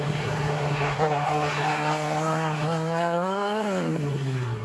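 Opel Manta rally car accelerating hard past at close range. Its engine note holds steady, climbs, then drops sharply a little under four seconds in as the car goes by.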